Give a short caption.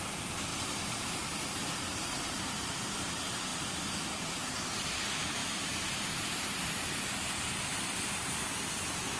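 Steady rush of falling and flowing water from a small waterfall and its stream, an even noise that does not change.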